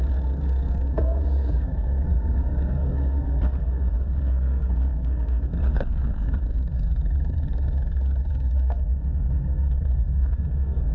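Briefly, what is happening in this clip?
Wind rumbling on the microphone of a moving bicycle's camera, mixed with the noise of bicycle tyres rolling over a paved path. The rumble is steady and loud, with scattered light clicks and knocks throughout.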